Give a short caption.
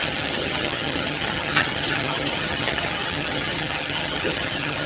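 Food sizzling in frying pans on a stovetop, a steady frying hiss.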